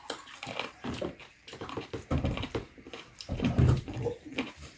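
Close-up wet chewing and lip-smacking of a person eating, with irregular mouth clicks. The loudest sound, a bite, comes about three and a half seconds in.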